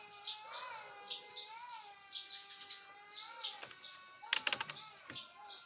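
Small birds chirping in quick, repeated high notes, over a long wavering call held for nearly four seconds. About four and a half seconds in, a brief burst of sharp clicks is the loudest sound.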